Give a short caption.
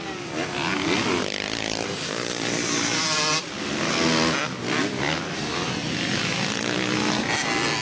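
Several dirt bike engines revving up and down as they ride the motocross track, the pitch rising and falling with each change of throttle.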